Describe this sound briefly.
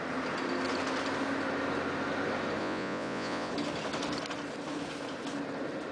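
Inside a 1996 Scania CN113CLL city bus.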